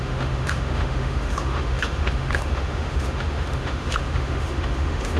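Crisp Fox's biscuits crunching: four or five sharp snaps and crunches about a second apart, over a low steady hum.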